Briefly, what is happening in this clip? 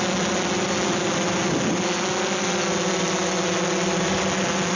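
Multirotor drone's electric motors and propellers humming steadily in flight, heard close from the camera on board.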